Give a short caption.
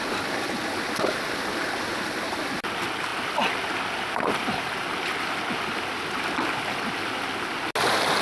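Shallow rocky stream rushing steadily, with a handful of sharp splashes from hands slapping and throwing water.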